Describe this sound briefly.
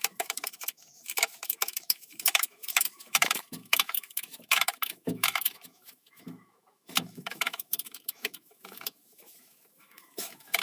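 Metal spanner clinking and clicking on the carburetor's 10 mm mounting nuts as they are tightened, in short irregular clusters with brief pauses; the nuts are done up tight to stop intake air leaking in.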